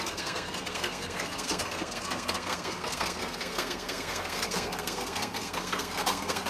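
Tractor engine running steadily while a towed silage feed-out wagon clatters, its conveyor rattling fast as it discharges chopped maize silage.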